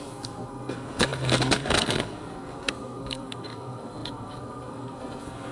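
A short burst of rustling, crackling handling noise about a second in, followed by a few scattered light clicks, over a steady low hum.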